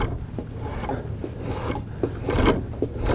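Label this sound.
draw knife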